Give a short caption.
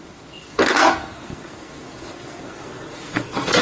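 Scattered knocks, clunks and clatter of objects being handled and set down on a work surface. There are about five separate bumps.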